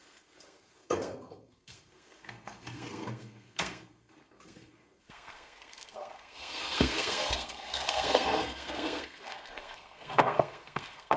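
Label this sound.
glass jars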